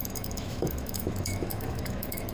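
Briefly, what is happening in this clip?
Popping candy crackling in water: scattered small pops and ticks.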